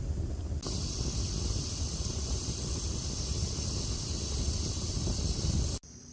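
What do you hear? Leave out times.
Wood campfire burning.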